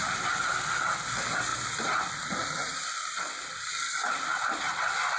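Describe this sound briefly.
Onion-tomato-garlic-chilli masala frying in mustard oil in a non-stick kadai, sizzling steadily.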